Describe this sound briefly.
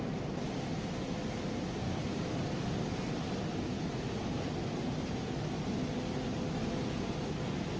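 Heavy waste-tire recycling machinery running steadily: a loud, even rushing noise with a faint underlying hum and no distinct impacts.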